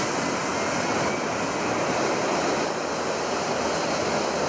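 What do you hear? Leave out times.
LCAC hovercraft's gas turbine engines, lift fans and ducted propellers running with a loud, steady roar.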